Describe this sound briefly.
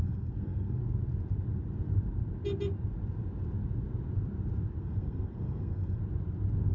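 Steady low engine and road noise inside a moving car's cabin.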